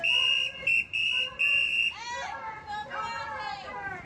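A whistle blown in four short, shrill blasts over the first two seconds, followed by raised voices shouting in a crowd.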